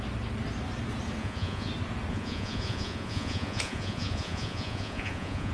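A cat chewing crunchy dry dental treats: clusters of quick, light, irregular crunches, with a couple of sharper clicks.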